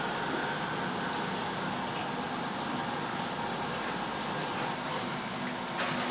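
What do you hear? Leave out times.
Steady machine hum in a tofu workshop.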